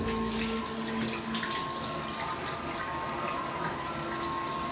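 Water running steadily from a kitchen faucet into a sink, splashing over a cup and then a small brush held under the stream.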